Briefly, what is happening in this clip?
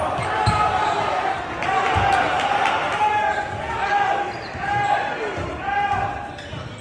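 A basketball being dribbled on a hardwood gym floor, repeated bounces, under the chatter and calls of players and spectators echoing in the gym.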